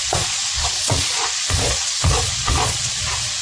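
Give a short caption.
Minced garlic sizzling in melted margarine in a nonstick frying pan.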